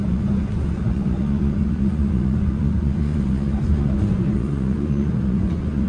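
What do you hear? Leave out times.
Steady low rumble of a passenger train running along the track, heard from inside the carriage, with a constant low hum underneath.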